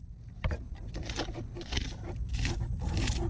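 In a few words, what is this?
digging tool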